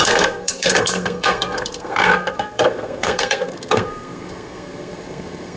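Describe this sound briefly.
Metal kitchen tongs clinking and clanking against a glass jar and the side of a metal pot as the jar is lifted out of its hot-water sterilising bath.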